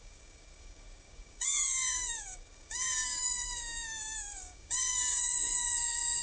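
Three long, high-pitched whining calls from a predator caller imitating a distressed animal to draw in a fox. The first starts about one and a half seconds in and is short and falling. The next two are longer, the last holding steadier in pitch.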